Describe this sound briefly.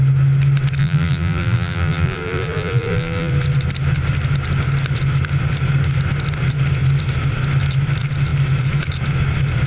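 Steady road and engine noise of a moving car heard inside the cabin: a constant low drone with an even hiss over it.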